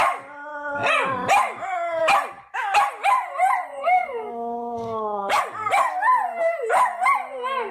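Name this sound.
dog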